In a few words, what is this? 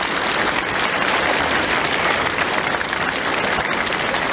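crowd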